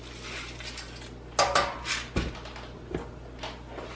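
A measuring spoon clinking and knocking against the rim of a speckled enamelware canning pot: a quick cluster of knocks about one and a half seconds in, then a few lighter clinks.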